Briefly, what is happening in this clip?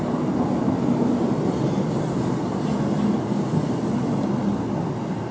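Class 399 tram-train pulling into the platform and running close past: electric drive and steel wheels on rail.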